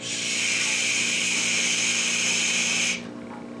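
A person shushing: one long, steady "shhh" lasting about three seconds.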